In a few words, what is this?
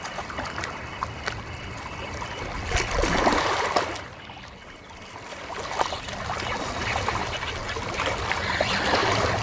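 water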